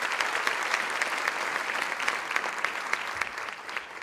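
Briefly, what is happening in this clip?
Concert audience applauding a solo piano performance.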